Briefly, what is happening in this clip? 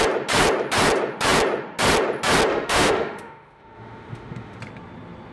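Semi-automatic pistol firing in an indoor range.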